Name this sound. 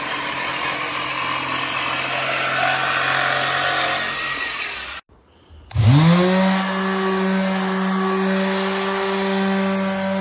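sander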